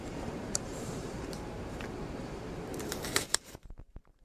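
A strawberry Hi-Chew pack's paper wrapper being handled and its tear strip pulled to open it. Over a low steady hiss, a quick run of sharp crackling ticks comes a little over three seconds in, then scattered small crinkles.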